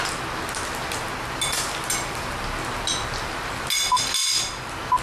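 Pork belly sizzling on an electric grill, with chopsticks clicking and clinking against the grill pan. About three and a half seconds in, short high beeps begin, about one a second.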